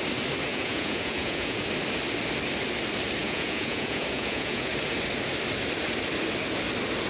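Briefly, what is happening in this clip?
Steady, unbroken rushing noise of water.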